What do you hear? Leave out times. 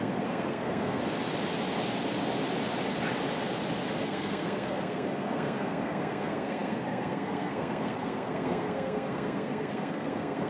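A train of old-type passenger coaches behind steam locomotive D51 498 rolls out of the station in a steady rumble of wheels on rail.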